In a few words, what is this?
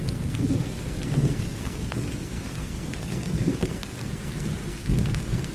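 thunderstorm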